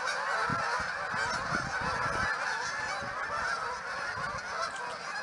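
A large flock of geese on the water honking and squawking all at once, a dense, unbroken chorus of overlapping calls, the flock stirred up after being chased off the shore.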